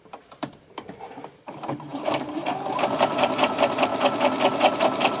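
Brother sewing machine starting up about one and a half seconds in and stitching through two layers of cotton, with rapid, even needle strokes; a steady motor whine joins about a second later. It runs smoothly with no thumping on its newly replaced bobbin case. A few light clicks come before it starts.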